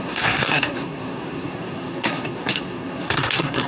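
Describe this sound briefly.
An oracle card deck shuffled by hand.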